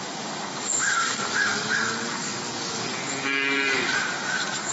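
Cattle mooing faintly over a quiet background, the clearest call about three and a half seconds in.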